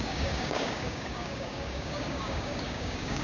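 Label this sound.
fireworks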